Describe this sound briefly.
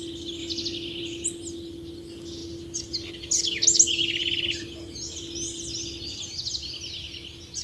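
Several songbirds singing and calling together.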